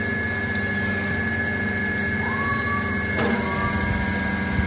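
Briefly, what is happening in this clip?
The electric motor and hydraulic pump of a 10-ton hydraulic press run with a steady hum and a high whine.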